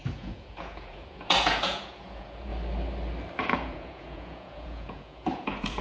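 Irregular knocks, creaks and rustling from something being handled or moved, the loudest about one and a half seconds in, another about three and a half seconds in and a quick cluster near the end, over a low steady hum.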